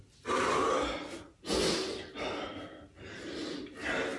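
A man breathing hard from the exertion of burpees: about five heavy, rough breaths in a row.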